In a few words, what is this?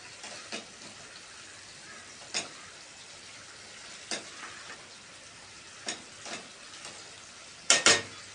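stirring pot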